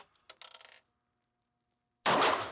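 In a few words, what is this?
pistol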